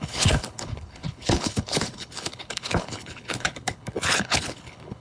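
Irregular crinkles, rustles and light clicks of Panini Prizm trading cards and their plastic wrapping being handled, dying away about four and a half seconds in.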